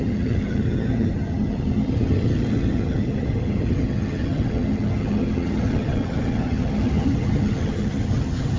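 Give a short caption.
Intermodal freight train rolling past close by: a steady rumble of steel wheels on the rails as double-stack container cars and trailer-carrying flatcars go by, with a steady low hum under it.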